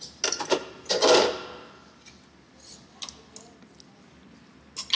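A baby handling small toys, balls and a cup, on the floor: a few sharp knocks, a louder clatter about a second in, scattered light clicks, then more clatter near the end.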